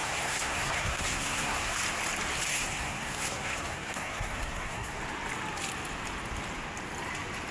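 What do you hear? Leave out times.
A car driving through deep floodwater.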